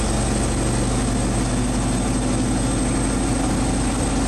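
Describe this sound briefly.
Semi truck's diesel engine and road noise heard from inside the cab while driving on the highway: a steady low drone.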